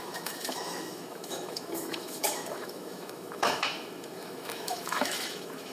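Mostly quiet, with a few sharp clicks. Three stand out, the loudest a little past the middle.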